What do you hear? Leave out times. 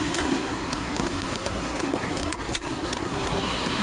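Car engine and road noise heard from inside the cabin while driving slowly, the engine note rising several times as the car accelerates.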